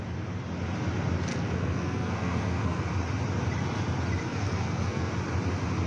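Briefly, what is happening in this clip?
Steady outdoor background rumble, strongest in the low range.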